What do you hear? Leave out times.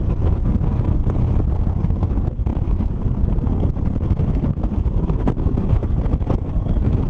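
2007 Harley-Davidson Street Bob's Twin Cam 96 V-twin running at a steady cruise, mixed with heavy wind noise on the helmet-mounted microphone. The sound holds steady with no gear changes or revving.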